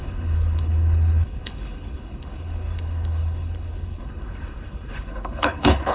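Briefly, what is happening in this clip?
Small magnet balls clicking as they snap onto each other and onto a steel ball bearing.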